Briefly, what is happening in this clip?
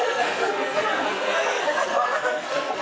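A crowd of students in a lecture hall talking at once: a steady hubbub of many overlapping voices.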